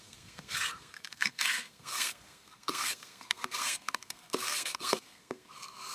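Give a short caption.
Knife slicing bell peppers into strips on a wooden cutting board.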